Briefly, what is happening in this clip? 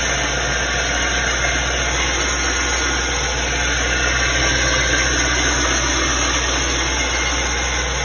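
2001 Jaguar XK8's 4.0-litre V8 idling steadily after a cold start.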